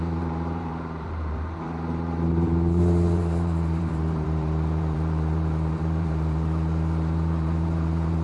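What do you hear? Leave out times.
Mazda MX-5's inline-four engine running through its stock exhaust, mostly a steady note at cruising revs.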